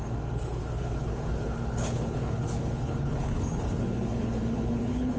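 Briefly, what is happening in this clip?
Jomo Electric Railway 700 series electric train (ex-Keio 3000 series), heard from inside the car, accelerating over steady running rumble.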